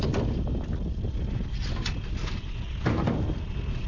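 Steady low rumble of wind on the microphone, with scattered knocks and clacks as a gill net's rope, floats and lead weights run out over the side of an aluminum boat. A longer, louder rush comes a little past halfway.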